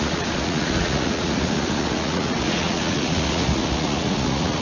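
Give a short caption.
Steady rush of ocean surf and a waterfall pouring from a sea cliff onto the beach.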